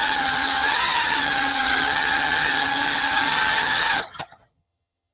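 GEPRC CineLog35 3.5-inch FPV drone's motors and propellers whining at a steady, slightly wavering pitch, then cutting off abruptly about four seconds in.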